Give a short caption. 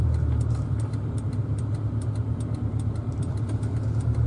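Suzuki Escudo's engine, running on a 7Fire aftermarket CDI in stroker mode, heard from inside the cabin as a steady low drone.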